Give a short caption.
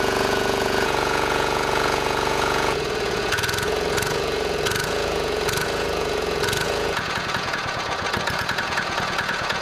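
Small single-cylinder air-cooled diesel engine running steadily, its fuel line just bled of air.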